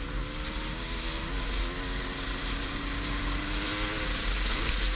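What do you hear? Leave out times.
Two-stroke dirt bike engine at high revs under hard acceleration, its pitch climbing and dropping again and again as it shifts up through the gears, with heavy wind rush on the helmet camera's microphone.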